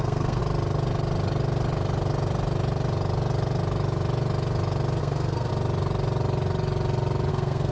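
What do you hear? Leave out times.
Motorized bangka's inboard engine running steadily under way, with an even drone.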